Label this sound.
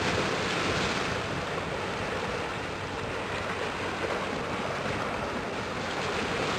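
wind and waves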